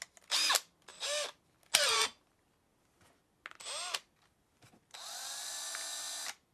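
Cordless drill's motor triggered in four short bursts, each whining up in pitch and winding back down, then run at a steady speed for about a second and a half near the end. A few light clicks come in between.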